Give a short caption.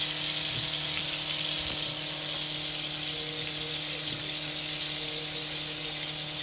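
Mutton chops sizzling steadily as they shallow-fry in hot oil in a black frying pan over a medium flame, part-fried before being steamed. A faint steady low hum sits underneath.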